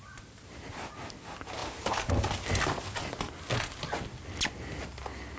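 Hooves and boots shuffling and thudding on a horse trailer's shavings-covered floor as a horse steps forward up to the trailer, with rustling shavings and a few sharp knocks. The sharpest knock comes about four and a half seconds in, after a near-quiet first second or two.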